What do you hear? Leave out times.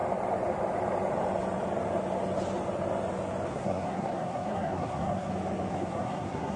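Tiger nut grinding machine (a vertical stainless-steel colloid mill driven by an electric motor) running steadily with a constant hum, grinding tiger nut slurry that recirculates from its outlet pipe back into the hopper.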